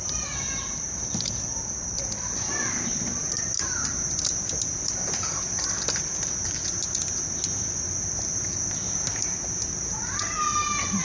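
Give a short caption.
A steady high insect trill runs on.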